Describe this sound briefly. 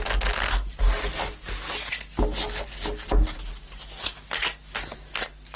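A tarot deck being shuffled by hand.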